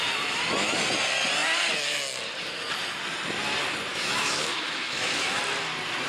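A Mini's engine revving up and down several times, out of sight, as the car comes onto the stunt course.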